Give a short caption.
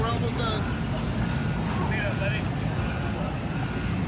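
Indistinct distant voices over a steady low mechanical hum, like an engine or motor running.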